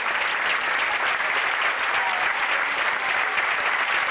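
A large theatre audience applauding, a dense, steady clapping of many hands that neither builds nor fades: an ovation for the dancer.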